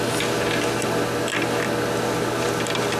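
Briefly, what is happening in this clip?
Scattered light clicks and ticks of ohmmeter probe tips touching resistor leads.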